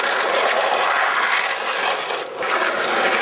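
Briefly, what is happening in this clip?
Skateboard wheels rolling over asphalt: a steady gritty rumble with scattered sharp clacks from cracks and bumps in the road.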